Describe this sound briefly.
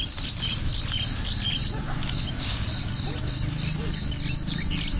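Insects trilling: one steady, high, rapidly pulsing note that runs on unbroken, over a low rumble.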